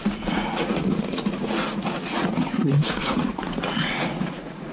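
Thick 40 mil PVC shower pan liner rustling and crinkling as it is folded and tucked against the side of a plastic water tank, with irregular light taps and knocks, the loudest a little before halfway.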